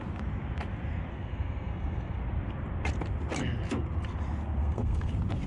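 A car door being unlatched and opened, a few sharp clicks and knocks about two and a half to three and a half seconds in, over steady wind and traffic noise.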